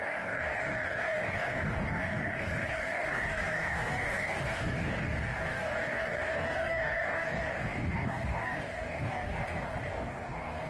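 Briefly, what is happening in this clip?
Single-sideband receiver audio from the FO-29 satellite's downlink on a Yaesu FT-817ND: garbled voices of other stations coming through the transponder.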